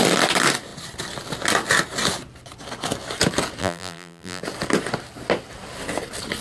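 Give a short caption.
A Priority Mail package and crumpled kraft packing paper being torn open and rustled by hand in irregular bursts.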